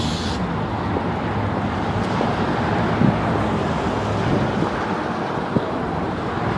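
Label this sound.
wind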